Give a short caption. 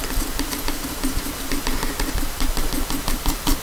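A white pencil scratching on paper in rapid, repeated shading strokes, with a couple of short pauses.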